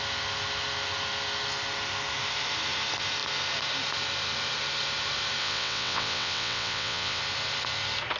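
Half-horsepower Tullu electric water pump running with a steady hum while its jet hisses out of the nozzle, with a few sharp clicks. A little before the end the hiss and hum drop away abruptly.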